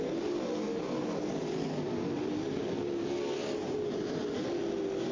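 A field of winged dirt-track sprint cars racing at speed: several V8 engines running together at high revs, their pitches overlapping and weaving up and down as the cars work through the turns.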